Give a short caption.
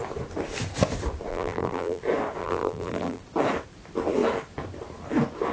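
Fingernails scratching, rubbing and tapping on the wipe-clean surface of a makeup bag: a continuous run of irregular short scratches and taps.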